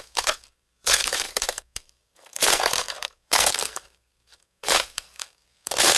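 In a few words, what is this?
ice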